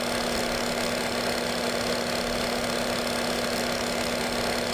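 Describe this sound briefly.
A steady, unchanging drone with a constant low hum and a hiss over it, with no breaks or changes.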